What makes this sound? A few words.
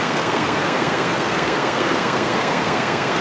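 background noise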